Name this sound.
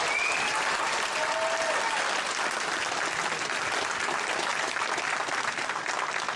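applause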